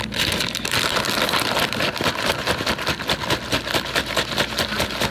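Clear plastic MRE beverage bag crinkling rapidly as it is shaken and worked by hand to mix the liquid inside, loudest in the first couple of seconds.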